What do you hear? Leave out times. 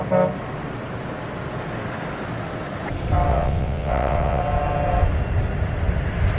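A slow convoy of farm tractors and lorries with engines running, horns honking in protest.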